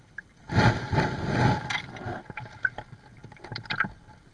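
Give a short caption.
Seawater sloshing and gurgling around an underwater camera housing at and just below the surface, with irregular clicks and knocks.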